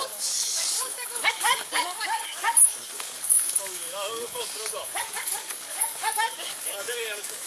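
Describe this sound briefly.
Background voices of people talking and calling out, too distant to make out, around a ranch-sorting pen.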